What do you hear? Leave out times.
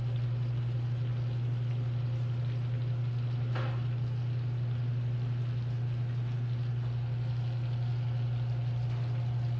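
Breaded patties shallow-frying in oil in a stainless steel pan, a steady sizzle and bubbling, under a loud steady low hum.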